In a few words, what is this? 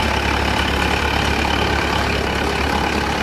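tractor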